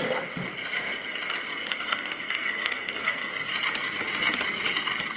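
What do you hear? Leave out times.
Small electric model railway locomotive running along the track, its motor and gears giving a steady high whirr.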